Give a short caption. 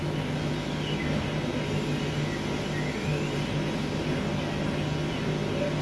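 1390 CO2 laser cutting machine running: a steady hum, with faint whines rising and falling in pitch as the cutting head moves and changes direction. It starts just after the opening.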